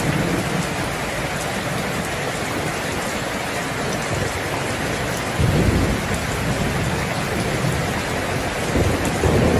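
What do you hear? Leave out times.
Heavy rain hissing steadily, with thunder rumbling low several times over it.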